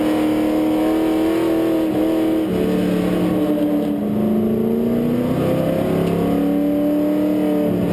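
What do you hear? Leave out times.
Grand Stock race car's engine heard from inside the cockpit at racing speed.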